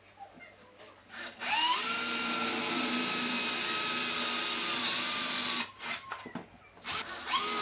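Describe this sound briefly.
Cordless drill with a 5 mm bit boring shallow holes into a kitchen cabinet's side panel.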